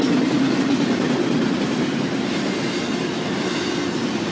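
Double-stack intermodal freight train's well cars rolling past, steel wheels running steadily on the rails and easing off slightly toward the end.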